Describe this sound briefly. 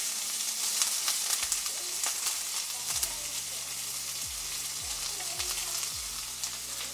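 Chopped onions sizzling in hot oil in a cooking pot, with the clicks of a spoon stirring them.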